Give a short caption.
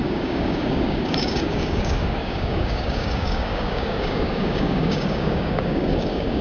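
Steady rush of ocean surf and wind on the microphone, with a few faint clicks of shells being moved by hand.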